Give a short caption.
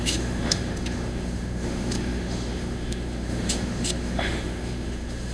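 Scattered light clicks and taps of small metal parts being handled and fitted into a Ruger 10/22 trigger housing, over a steady low hum.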